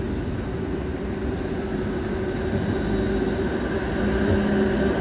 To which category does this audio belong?
Sound effects > Vehicles